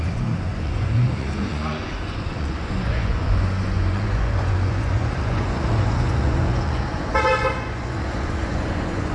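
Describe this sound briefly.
Street traffic: car engines running and passing.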